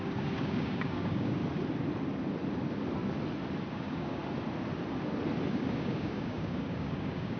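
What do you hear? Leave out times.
Steady wash of sea surf breaking over a rocky shore, with wind buffeting the microphone.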